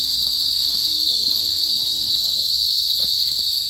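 Steady, high-pitched insect chorus, an unbroken shrill drone with no pauses.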